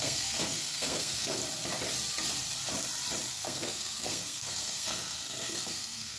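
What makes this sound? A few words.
frying pan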